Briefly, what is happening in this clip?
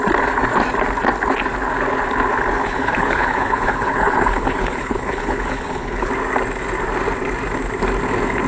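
Steady riding noise from a bicycle on a dirt trail.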